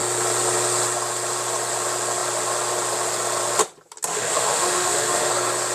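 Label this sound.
food processor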